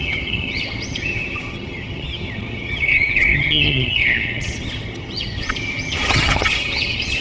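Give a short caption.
Wild birds calling.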